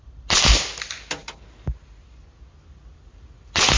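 .22LR semi-automatic rifle (a Ruger 10/22 variant) firing two shots about three seconds apart, each with a short ringing tail. A few fainter clicks follow the first shot.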